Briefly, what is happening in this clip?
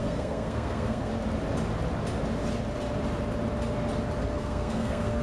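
SMRT MRT train running, heard from inside the car at the door.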